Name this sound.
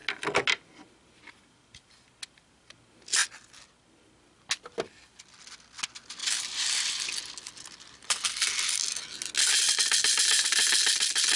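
primer tray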